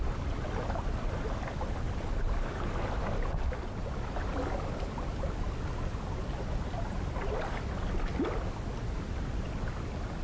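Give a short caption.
Small creek flowing, faint and steady, under a low rumble.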